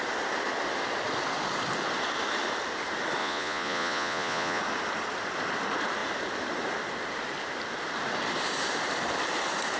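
Sea surf: small waves washing at the water's edge, a steady, even rush.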